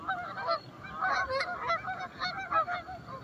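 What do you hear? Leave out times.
A flock of Canada geese honking: many short calls overlapping without a break.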